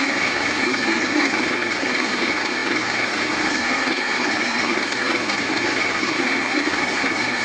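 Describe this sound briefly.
Machine spindle running steadily with a constant whine, driving a homemade hardened drill-rod cutter as the helical fixture feeds a small 12L14 leaded-steel gear blank up through it and back to cut one tooth.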